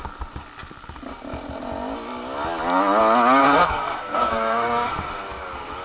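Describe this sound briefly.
Yamaha YZ125 single-cylinder two-stroke motocross engine revving through the gears while riding.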